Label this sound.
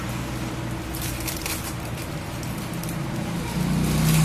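plastic packaging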